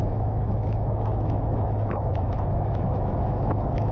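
Motor vehicle engine running at a steady pace while driving along a wet road, a constant low drone with a few small ticks over it.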